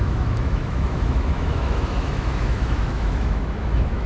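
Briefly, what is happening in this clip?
Steady city traffic noise, cars and buses passing as a continuous low rumble.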